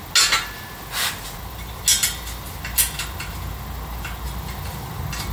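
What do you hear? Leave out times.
Irregular sharp metallic clinks and taps of bolts and hardware being handled while the subframe is fitted to the motorcycle's frame, a dozen or so in all.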